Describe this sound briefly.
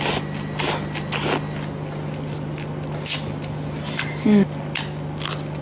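Close-up eating sounds from a mouthful of noodles and greens: chewing, with irregular short wet clicks and lip smacks. A steady low hum runs underneath.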